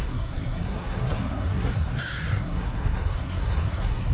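Wind buffeting the microphone over surf at the beach, with a single short bird call about two seconds in.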